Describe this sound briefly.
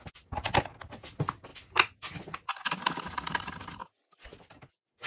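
Clicks and knocks as a DeWalt compact plunge router with a guide bushing is set onto a template on plywood.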